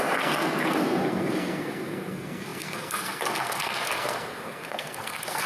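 Shallow water splashing and sloshing as feet in wooden geta sandals wade through it. It is loudest at first and dies down, with a few sharp knocks about halfway through.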